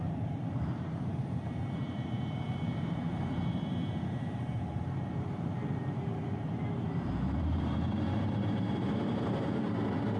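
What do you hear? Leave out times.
Heavy diesel engines of a SANY crawler excavator and a dump truck stuck in mud, running under load as the excavator bucket pushes the truck.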